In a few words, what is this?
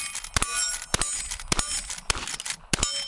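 rifle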